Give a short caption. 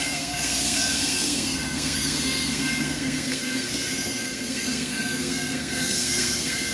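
Railroad passenger coaches rolling slowly past close by.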